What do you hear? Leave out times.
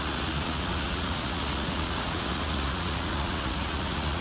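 Waterfall: white water rushing and splashing down over rock ledges, a steady, unbroken roar of noise.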